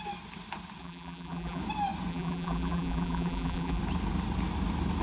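Mobile crane's truck engine picking up speed about one and a half seconds in, then running steadily.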